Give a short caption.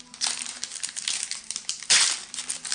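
Foil wrapper of an Upper Deck hockey card pack crinkling loudly as it is torn open and peeled back from the cards. It comes in several rustles.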